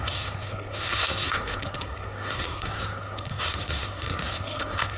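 Brown kraft packaging paper rustling and crinkling as it is folded over and pressed flat by hand, with a few short crackles, the sharpest about one and a half seconds in.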